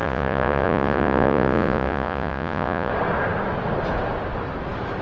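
China Airlines Airbus A330-300 jet engines at takeoff thrust during the takeoff roll and lift-off: a steady rushing engine noise that eases slightly after about two seconds.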